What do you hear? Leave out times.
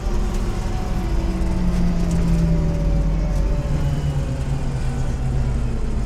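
Inside a MAZ-103 city bus on the move: a low engine drone with road noise.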